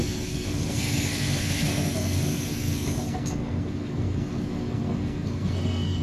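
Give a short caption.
City bus heard from inside the cabin: a steady engine hum.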